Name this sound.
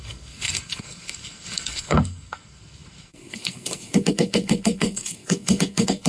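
hammer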